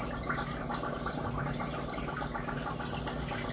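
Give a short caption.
Aquarium water trickling faintly, with a steady low hum underneath.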